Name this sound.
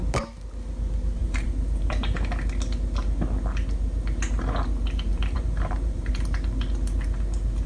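drink can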